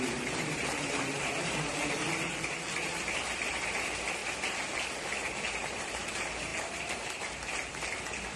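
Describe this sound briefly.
Large stadium crowd applauding steadily, with faint voices now and then over the clapping.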